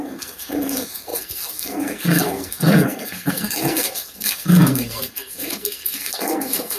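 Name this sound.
puppy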